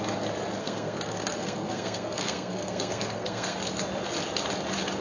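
Thin plastic sheet crinkling and rustling in a series of faint, light crackles as hands roll and press the candy dough inside it, over a steady low background hum.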